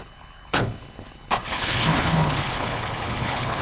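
A few sharp clicks, then a car engine catches about one and a half seconds in and runs loud, its pitch slowly rising as it revs up near the end.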